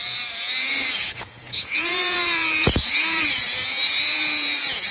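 Dremel rotary tool with a cut-off wheel grinding through the steel starter shaft at the back of a Continental C85 aircraft engine. Its high-pitched whine rises and falls in pitch as the wheel bogs under load, dips briefly a little over a second in, and there is a sharp click about three seconds in.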